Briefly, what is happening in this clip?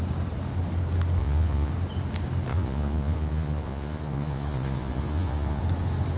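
A steady low mechanical hum with a few faint ticks over it.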